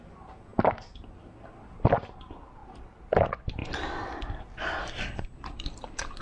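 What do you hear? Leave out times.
Close-miked biting and chewing of a tall yellow jelly.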